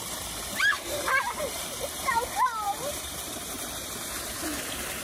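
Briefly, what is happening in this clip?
Fountain jets splashing steadily into the basin, with short high-pitched voice sounds breaking in several times.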